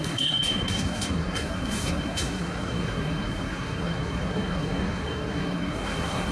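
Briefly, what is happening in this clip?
Steady low machine hum inside a lift car.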